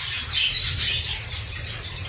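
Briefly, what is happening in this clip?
Caged canaries and finches chirping and twittering in quick, irregular short calls, over a faint low hum.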